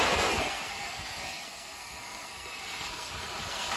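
Small waves washing up on a sandy beach. A surge of surf at the start fades over about a second, and another builds near the end.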